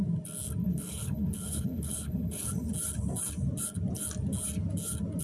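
CNC router's Z-axis drive moving the spindle down in short jogs as the pendant hand wheel is turned, about three pulses a second over a low, wavering motor whine.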